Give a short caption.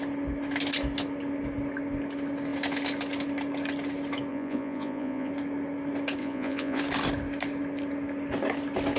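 A person chewing gummy fruit snacks.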